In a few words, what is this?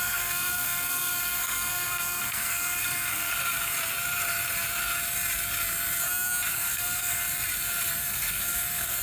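fabric shaver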